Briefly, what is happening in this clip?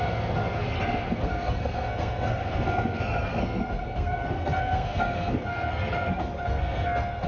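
Level-crossing warning bell ringing in a steady repeating pattern as the DE70 701 diesel locomotive approaches.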